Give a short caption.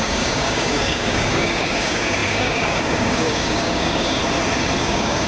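Steam locomotive 60163 Tornado, a three-cylinder LNER Peppercorn A1 Pacific, hissing loudly as steam blows from its open cylinder drain cocks while it moves slowly.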